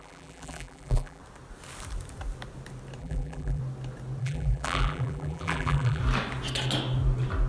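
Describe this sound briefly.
Keys jangling.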